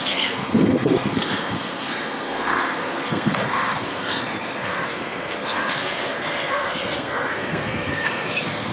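Birds calling in the open, many short repeated calls overlapping throughout, with a brief louder low sound about half a second in.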